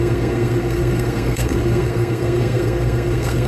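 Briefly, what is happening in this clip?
Fish soup simmering in an aluminium pot on a gas stove, over a steady low hum, with about seven light clicks and taps scattered through as a ladle stirs in the pot.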